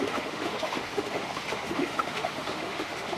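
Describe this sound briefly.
A brook flowing and babbling steadily, with a few brief louder splashes.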